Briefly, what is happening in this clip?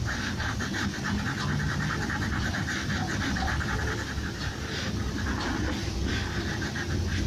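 Pencil shading on paper.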